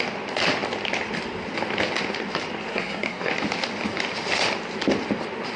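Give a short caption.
Plastic parts bags crinkling and rustling as hands move aluminium suspension control arms, with many small clicks and knocks of the parts against each other.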